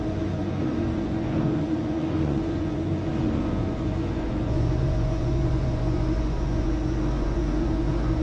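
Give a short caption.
LDPE plastic-film washing and recycling line running: its motors, conveyors and washing machines make a steady, loud industrial hum with a couple of held tones.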